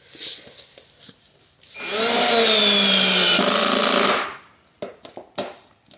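Cordless drill driving a screw through a bracket into a flat-pack furniture panel: one run of about two and a half seconds, the motor's whine falling slightly in pitch under load, then turning harsher and louder for its last moment before it stops.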